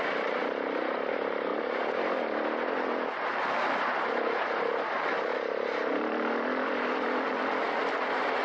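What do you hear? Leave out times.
Dual-sport dirt bike engine running under way, its note wavering up and down with the throttle, beneath a steady rushing noise.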